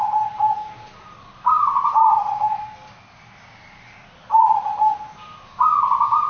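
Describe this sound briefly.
Zebra dove (perkutut) cooing.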